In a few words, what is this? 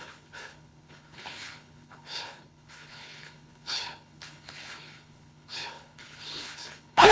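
kata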